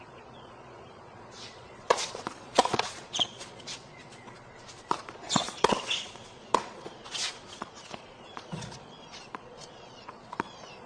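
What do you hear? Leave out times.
A tennis rally.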